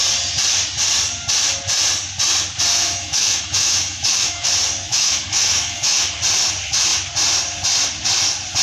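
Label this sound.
steam locomotive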